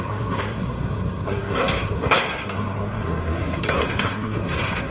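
Borewell drilling rig's engine running with a steady low drone, while about half a dozen sharp metal clanks ring out as the crew handles the drill rods and tools at the rig head; the loudest clank comes a little after two seconds in.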